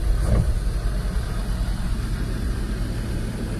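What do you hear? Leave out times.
Land Rover Defender's Td5 five-cylinder turbodiesel running as the vehicle rolls slowly, heard from inside the cab as a steady low rumble.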